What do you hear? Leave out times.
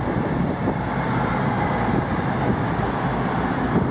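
Two coupled Class 221 Super Voyager diesel-electric trains running past, a steady loud rumble of underfloor diesel engines and wheels on rail.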